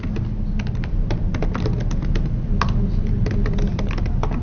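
Typing on a laptop keyboard: quick, irregular key clicks.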